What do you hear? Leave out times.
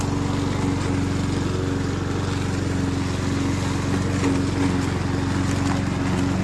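Petrol roller lawn mower engine being started.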